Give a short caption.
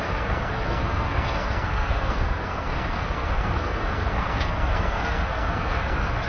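Fendt 724 tractor's six-cylinder diesel engine running steadily under load, pulling a six-furrow plough in work.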